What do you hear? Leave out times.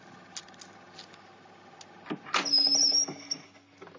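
Handling noises of a Victrola acoustic gramophone being readied to play a 78.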